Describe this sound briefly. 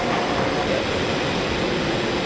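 Steady machine-shop background noise: an even hum and hiss with a few faint held tones, without distinct knocks or clicks.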